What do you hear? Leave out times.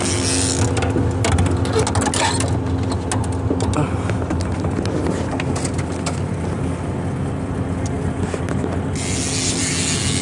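Fishing reel working under the load of a hooked tambaqui.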